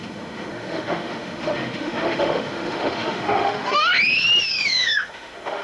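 Plastic toy push vacuum rolling and rattling over a concrete sidewalk. About four seconds in, a toddler gives one high squeal that rises and then falls.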